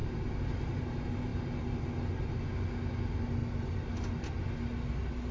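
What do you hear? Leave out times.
Scania semi-truck driving, heard from inside the cab: a steady engine drone with tyre and road noise.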